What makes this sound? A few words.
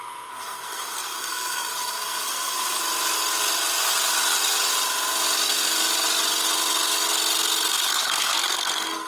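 wood lathe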